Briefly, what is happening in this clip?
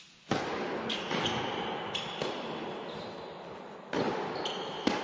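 Tennis ball knocks during a point.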